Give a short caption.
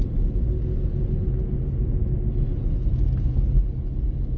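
Car driving on a wet road: a steady low rumble of engine and road noise.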